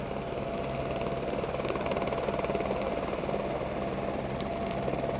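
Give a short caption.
AS350 Esquilo police helicopter running on the ground with its main rotor turning.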